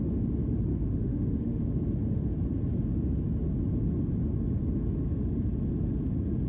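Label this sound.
jet engine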